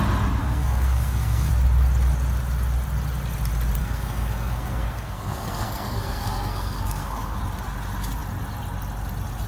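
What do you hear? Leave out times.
Outdoor background noise: a steady low rumble that slowly fades.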